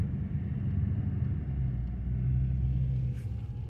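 Car engine running with a steady low rumble.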